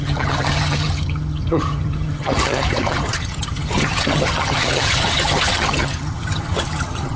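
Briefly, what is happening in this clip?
Water splashing and sloshing in irregular bursts over a steady low hum.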